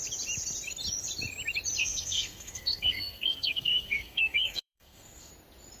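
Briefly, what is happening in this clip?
Several songbirds singing in woodland, a busy mix of chirps and quick trills, with faint outdoor background noise.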